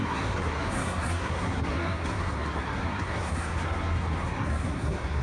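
A steady low mechanical hum with an even rushing noise over it, holding the same level throughout.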